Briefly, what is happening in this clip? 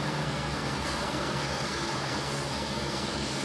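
A CN-235-220's twin General Electric CT7 turboprop engines running on the ground with the propellers turning: a steady, deep propeller drone under a high turbine whine.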